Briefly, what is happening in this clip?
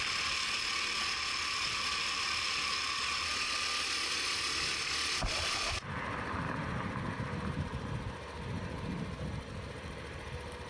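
Honda Super Cub 50's small air-cooled single-cylinder four-stroke engine running at road speed, with wind rushing over the handlebar-mounted camera.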